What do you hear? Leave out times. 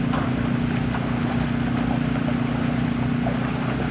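Legs wading fast through knee-deep floodwater, splashing loudly with each stride.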